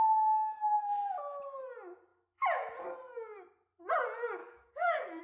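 German Shepherd puppy howling in answer to a recorded wolf howl. It gives one long howl that slides slowly down in pitch, then three shorter howls that each fall away, about a second apart.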